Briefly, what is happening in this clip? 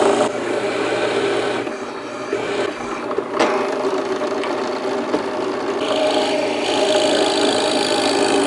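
Drill press running, its bit boring a hole for a half-inch wooden hinge pin through two clamped Brazilian cherry blocks, with a rough rasping of wood chips being cut and lifted out of the hole.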